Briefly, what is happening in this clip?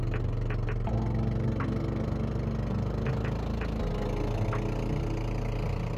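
Boat engine running steadily under way, with a few faint clicks over it.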